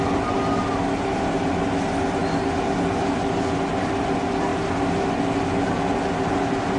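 Steady background hum with several constant tones running underneath, even and unchanging throughout.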